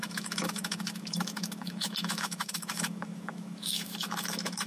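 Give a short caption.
Close-miked chewing of crispy fried chicken, a steady crackly crunch of the crust.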